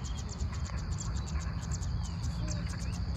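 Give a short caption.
Insects chirping steadily in the grass, a fast, high ticking trill that never stops, over a low, steady rumble.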